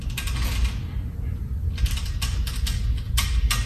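TRX suspension strap hardware clicking and creaking in three short clusters as the straps take and release the body's weight during kneeling fallout reps, over a low steady hum.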